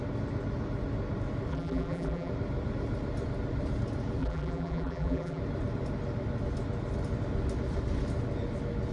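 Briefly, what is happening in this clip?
Mercedes-Benz Citaro city bus riding along, heard from inside.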